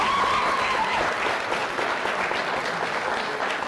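Audience applauding in a theatre, with a couple of drawn-out cheers from the crowd in the first second.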